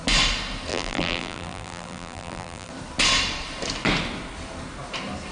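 Barbell with rubber bumper plates knocking on a wooden lifting platform: several lighter thuds as it is lifted and set down, then near the end a loud bang as it is dropped, a quick bounce, and the plates rattling.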